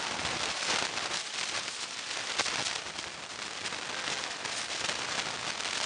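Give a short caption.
Dense crackling and rustling of a handheld camera being handled, with fingers and clothing rubbing over the built-in microphone. The crackle is a bit quieter in the later part.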